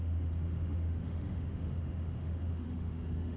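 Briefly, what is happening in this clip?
Semi-trailer truck engine, a loud, deep, steady rumble, over two steady high-pitched insect tones and faint crackles from a wood campfire.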